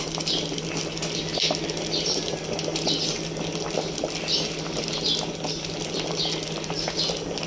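Thick champorado (chocolate rice porridge) bubbling and plopping in an aluminium pot as it is stirred, with irregular soft pops throughout. There is a single sharp knock about one and a half seconds in, over a steady low hum.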